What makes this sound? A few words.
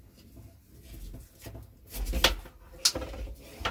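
faucet hose part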